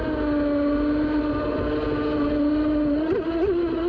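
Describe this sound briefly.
Electric RC speedboat's brushless motor (Leopard 4074, 2200 kV, on 6S) whining at part throttle with a steady, lower pitch, over a rush of water and wind.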